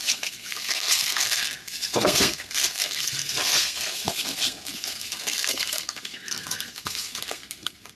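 Thin plastic packaging crinkling as a diamond-painting kit is handled: the clear film over the canvas and small zip bags of resin drills, with a louder crackle about one and a half seconds in.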